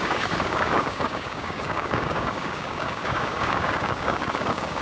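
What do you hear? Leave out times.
Moving passenger train heard from the coach doorway: the steady rumble of the wheels on the rails mixed with rushing air.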